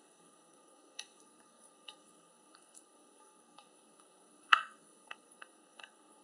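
Chopsticks clicking against a glass bowl while stirring raw chicken gizzards in seasoning: scattered light taps, with one much louder knock about two-thirds of the way through.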